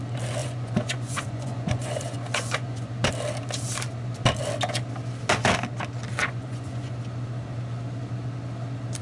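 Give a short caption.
Paper and cardstock being handled and slid across a scrapbook layout: irregular rustles, scrapes and taps, in two busy spells, over a steady low hum.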